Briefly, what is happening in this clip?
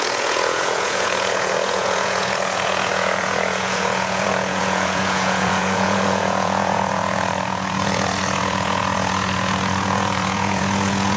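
MD 500 helicopter running close by: a steady engine and rotor noise with a high turbine whine, its tone shifting abruptly a few times.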